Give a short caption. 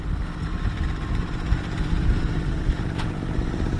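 Kubota ZT155 walking tractors' single-cylinder diesel engines chugging steadily as they pull loaded rice trailers past.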